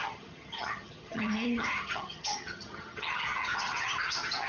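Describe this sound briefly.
Water splashing in a small plastic baby bath.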